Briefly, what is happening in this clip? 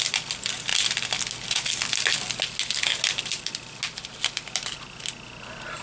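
Small clear plastic packets of diamond-painting drills crinkling and crackling as they are handled and turned in the fingers, in irregular sharp crackles.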